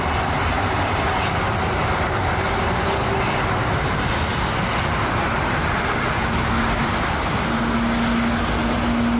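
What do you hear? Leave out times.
Jet engine noise from a Korean Air Boeing 737-900ER coming in to land.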